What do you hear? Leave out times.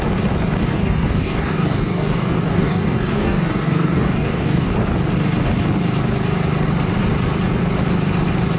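Quarter midget race car's small engine running steadily at racing speed, heard from on board the car.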